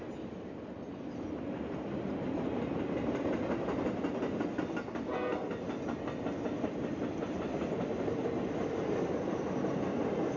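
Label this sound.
freight train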